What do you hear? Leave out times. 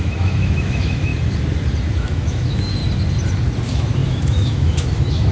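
Steady low outdoor rumble, with small birds chirping now and then.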